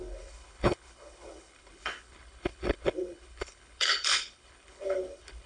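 Coloured pencil scratching and rubbing on paper while colouring, soft and intermittent, with two short sharp strokes close together about four seconds in.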